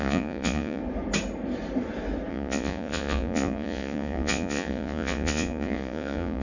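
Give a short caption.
Light, irregular clicks and creaks from a freestanding steel dip station flexing under a person's weight during repeated dips, over a steady low hum.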